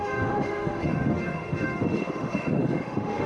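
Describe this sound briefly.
Approaching diesel freight train: the locomotive horn sounds over the rumble of the engines, while a grade-crossing bell rings steadily with a regular beat.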